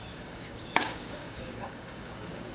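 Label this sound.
baseball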